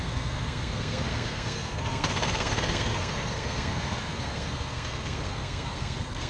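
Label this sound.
wind, kart engine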